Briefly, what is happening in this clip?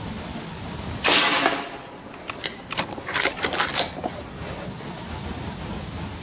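Reximex Throne PCP air rifle firing a 6.35 mm (.25) 42-grain hollow-point pellet: one sharp crack with a short tail.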